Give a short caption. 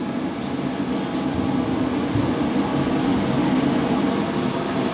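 Steady machine hum.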